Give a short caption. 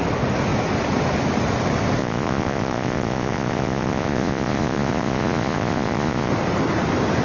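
Floodwater rushing steadily, a river swollen by a cloudburst.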